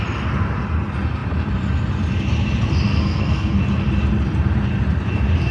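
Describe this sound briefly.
Freight cars of a slow-moving train rolling past.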